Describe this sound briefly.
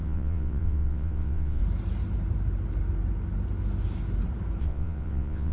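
A 4x4's engine running at trail-crawling speed, heard from inside the cab as a steady low rumble.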